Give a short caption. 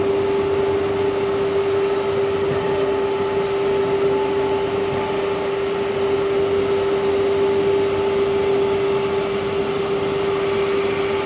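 Four-spindle CNC nesting router running while working a wood panel: a steady spindle whine over a continuous rushing hiss of air and dust extraction.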